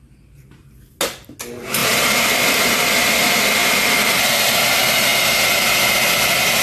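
A click about a second in as the burner control is reset from a pilot flame failure lockout, then the Beckett commercial gas burner's combustion air blower starts and runs steadily with a thin whine over the rush of air: the pre-ignition purge beginning.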